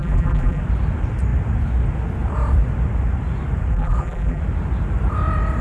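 Steady low rumble on the microphone, with three short animal calls, about two and a half, four and five and a half seconds in. The last call is the longest and most even in pitch.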